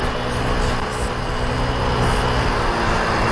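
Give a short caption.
Mondial Wing 50cc scooter engine running while riding in city traffic.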